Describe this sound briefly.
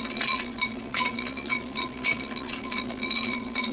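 Ice cubes and a metal spoon clinking against a ceramic bowl as wet greens are squeezed out in ice water.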